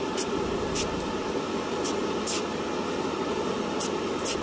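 An airbrush spraying lacquer in short spurts: about six brief hisses, several in pairs half a second apart, as light shading is laid on. Under them runs a steady, even fan rush.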